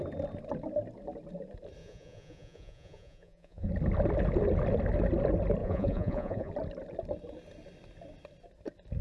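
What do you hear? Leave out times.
Scuba diver breathing through a regulator underwater.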